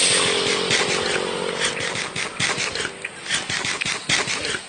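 Puppy lapping milk from a styrofoam tray: quick wet licks, about four a second. A passing vehicle engine fades away over the first two or three seconds.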